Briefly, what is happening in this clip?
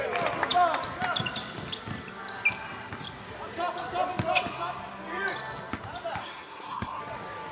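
A basketball bouncing on a hardwood gym court, with players' voices calling out across the court.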